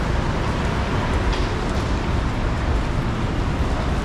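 Busy city street ambience: a steady low rumble of traffic with general street noise.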